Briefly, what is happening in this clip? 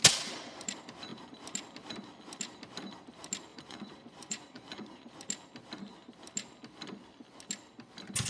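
6 HP tank-cooled Faribault single-cylinder gas engine running unloaded on its first run after restoration.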